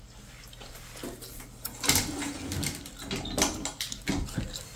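Closet doors being pulled shut: a few knocks, rattles and scrapes starting about two seconds in.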